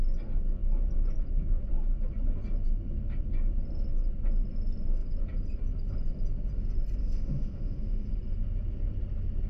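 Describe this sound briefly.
Old dump truck driving.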